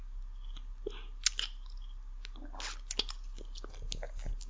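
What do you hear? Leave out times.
Close-miked kissing: soft lip smacks and mouth clicks scattered through.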